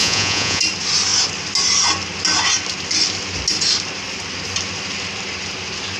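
Wooden spatula stirring and scraping a thick tomato-onion masala in a steel kadai, with a few sharp knocks of the spatula against the pan, while the masala sizzles steadily in the oil. The stirring stops about four seconds in, leaving only the sizzle.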